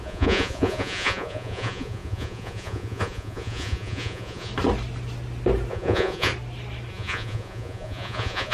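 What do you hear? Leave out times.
Sheets of paper and cards being handled, rustled and folded on a desk, with scattered small knocks and taps.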